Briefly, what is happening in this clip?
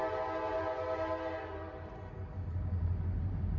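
Norfolk Southern diesel locomotives' air horn sounding three blasts.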